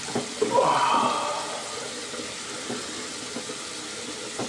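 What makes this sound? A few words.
faucet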